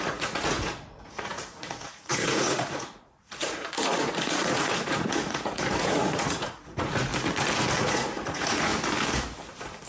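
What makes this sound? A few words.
plastic bag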